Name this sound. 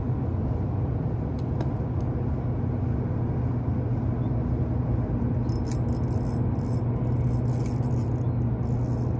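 fishing reel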